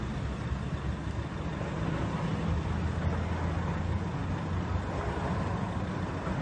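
A vehicle engine running steadily with a low drone, over street traffic noise.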